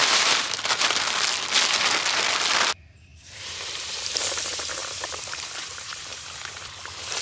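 A plastic bag of crappie fillets in breading mix shaken and crinkling, loudly, for about three seconds. Then, after a brief break, breaded fillets sizzling and crackling steadily in the hot oil of a deep fryer, quieter than the bag.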